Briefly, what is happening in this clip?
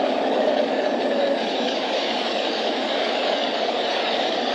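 Diesel freight train rolling past close by, a steady dense rumble and rattle of locomotive and cars, on an old hissy film soundtrack.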